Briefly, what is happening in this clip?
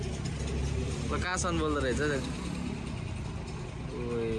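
Motorcycle engine idling steadily.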